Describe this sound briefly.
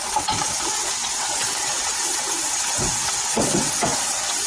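Bitter gourd rounds deep-frying in a pan of hot oil, a steady faint sizzle, with a few short clinks of a metal slotted spoon against the pan as the pieces are turned.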